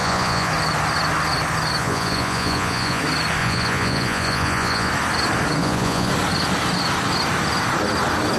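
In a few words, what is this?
cricket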